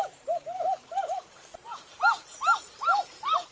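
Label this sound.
bird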